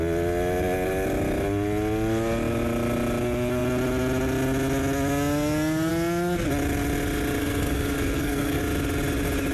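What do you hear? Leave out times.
Kawasaki Ninja RR 150 two-stroke engine under hard acceleration.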